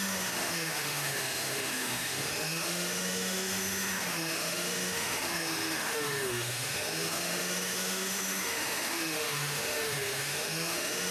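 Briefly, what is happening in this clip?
Dremel rotary tool with a sanding drum running and sanding into EVA foam, a steady motor whine over a rough sanding hiss. The whine sags in pitch and recovers several times as the drum is pressed into the foam and eased off.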